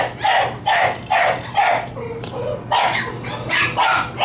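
Cocker Spaniel puppy barking in a quick run of short barks, about two a second, with a brief pause about two seconds in.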